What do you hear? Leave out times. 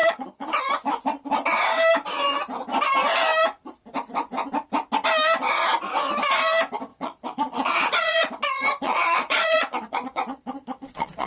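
A flock of hens clucking without pause: many short, overlapping calls.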